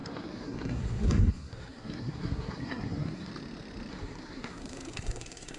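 Mountain bike rolling along a dirt and gravel trail: tyre noise with rattles and small knocks from the bike. A low rumble swells louder about a second in and again near the end.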